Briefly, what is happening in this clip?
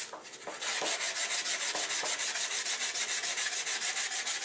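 Hand sanding of a wooden model-glider fuselage with sandpaper on a wooden sanding block, in quick, steady back-and-forth strokes.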